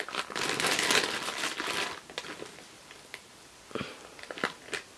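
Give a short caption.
A plastic bag of baby carrots crinkling as it is handled, in two bouts.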